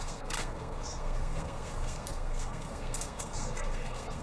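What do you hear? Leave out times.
Trading cards being handled and sorted: scattered light clicks and rustles of cards, over a low steady hum.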